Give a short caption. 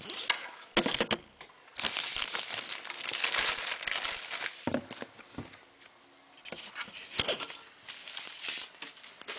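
Thin plastic bag crinkling and rustling in irregular spells as a boxed iPad is pulled out of it by hand, with a few sharp knocks from handling the box.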